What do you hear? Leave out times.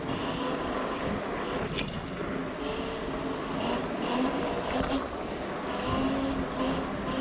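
Zero 11X dual-motor electric scooter under way: a steady hub-motor whine that glides up and down in pitch as speed changes, over wind and tyre noise on the road. A few thumps come from bumps in the road.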